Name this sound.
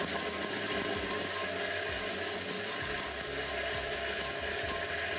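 belt sander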